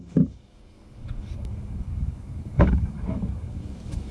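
Wind buffeting the microphone, a steady low rumble, with two sharp knocks near the start and a louder bump a little under three seconds in.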